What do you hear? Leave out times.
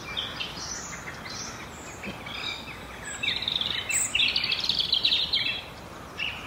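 Dawn chorus of several songbirds singing faintly, with short high phrases overlapping in clusters and quieter gaps between them.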